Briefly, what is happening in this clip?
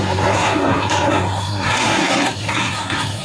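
A JCB backhoe loader's diesel engine runs with a steady hum, while stones knock and grind against each other as the front bucket pushes into the boulder pile.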